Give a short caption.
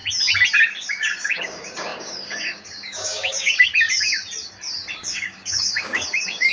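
A mix of songbirds in an aviary chirping and singing at once, a dense, unbroken chorus of short overlapping chirps and whistles.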